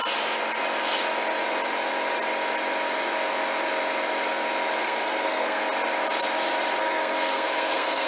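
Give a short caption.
Paint spray gun hissing in several bursts as it is triggered over a cabinet door panel.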